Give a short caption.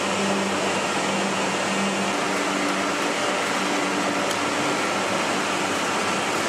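Steady machinery noise from a factory production line with conveyors.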